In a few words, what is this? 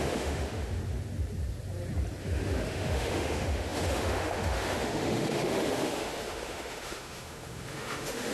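waves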